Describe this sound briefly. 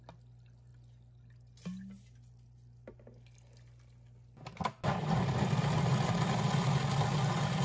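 Food processor running, churning a thick black bean and date brownie batter. It runs in two spells.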